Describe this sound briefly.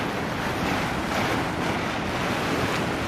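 Wind blowing steadily, an even rushing noise with no pauses.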